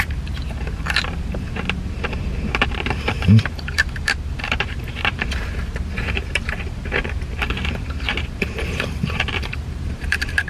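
Crunchy mesquite sweet-potato-fry snacks being bitten and chewed, with the crinkle of the snack bag: irregular sharp crunches and crackles over a low steady hum.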